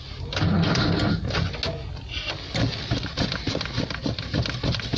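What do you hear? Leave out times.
Lada Zhiguli starter motor cranking the engine in a run of uneven strokes without it catching, the battery nearly flat.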